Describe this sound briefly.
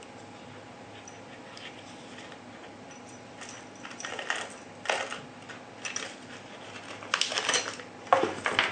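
A small clear plastic bag of mounting hardware being opened, crinkling, with small metal screws and parts clinking in the hand.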